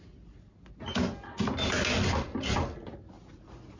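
Striped linen fabric rustling as it is bunched and pushed around by hand at the sewing machine, in loud, irregular bursts from about a second in to just before three seconds.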